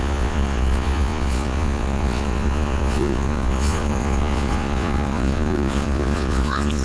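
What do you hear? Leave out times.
A motor vehicle's engine running steadily: a low rumble with a constant hum that does not rise or fall.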